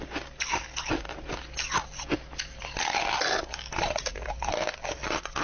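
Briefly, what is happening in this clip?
Frost-covered slabs of freezer ice being bitten and chewed, close to a clip-on microphone: a dense, continuous run of crunches and cracks.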